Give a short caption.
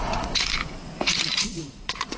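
Handling noise of a pistol reload on the move: a scatter of sharp clicks and short scuffs as an empty magazine comes out and a fresh one goes into a Grand Power X-Caliber, with footsteps on grass. No shots are fired.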